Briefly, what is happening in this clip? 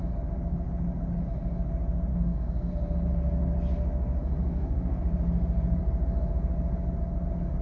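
A stopped passenger train's on-board equipment humming steadily over a low rumble.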